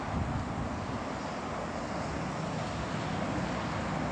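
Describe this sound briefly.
Steady road traffic noise from a nearby street, with wind on the microphone.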